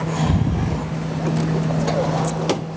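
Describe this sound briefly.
A cardboard box being opened: its packing tape cut and its flaps pulled open.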